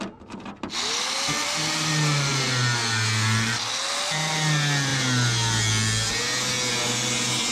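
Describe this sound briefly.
Corded angle grinder grinding metal on the bus's roof, its motor pitch sagging and recovering each time it is pressed into the work.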